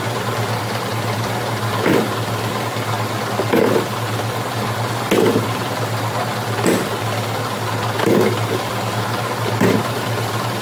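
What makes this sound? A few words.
counting machine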